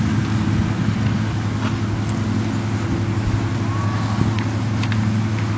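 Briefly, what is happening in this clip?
A steady low hum from an idling motor, with a few faint clicks.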